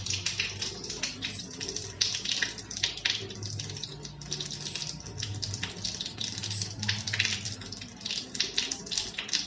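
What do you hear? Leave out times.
Rain falling steadily, a dense, irregular crackle of drops that goes on without a break.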